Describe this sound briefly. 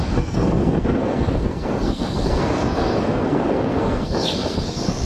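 Go-kart running at racing speed with wind on the microphone, its engine and tyre noise steady, and a higher squeal coming and going several times as it corners.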